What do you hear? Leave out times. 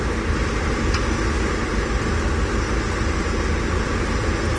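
Steady, even background noise like a fan or air handler running, with a few faint light clicks from plastic hose and harness clips being worked by hand.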